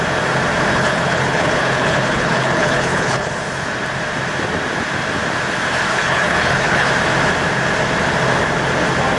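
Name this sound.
engine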